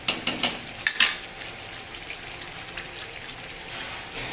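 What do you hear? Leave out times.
Metal spoon stirring and scraping thick masala paste in a metal kadai.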